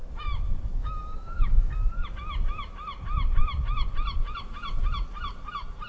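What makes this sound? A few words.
seagull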